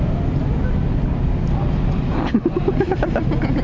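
A loud, steady low rumble, with voices and laughter breaking in over the last second and a half.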